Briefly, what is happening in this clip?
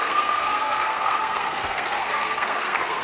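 Large arena crowd applauding steadily after a skating performance, with a few drawn-out high calls from the audience above the clapping.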